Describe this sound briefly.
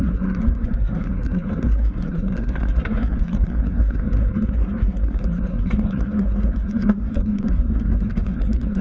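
Steady rush of wind on the microphone and the rumble of a knobby mountain-bike tyre rolling on asphalt as the bicycle rides along, with a few light clicks from bumps or rattles.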